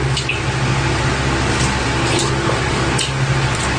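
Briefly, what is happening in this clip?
Wet eating sounds of octopus in sticky adobo sauce eaten by hand: chewing, lip smacking and irregular sticky clicks, over a steady low hum.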